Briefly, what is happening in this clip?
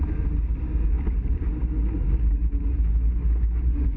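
ATV engine running along a dirt trail, its pitch rising and falling as the throttle changes, over a constant deep rumble.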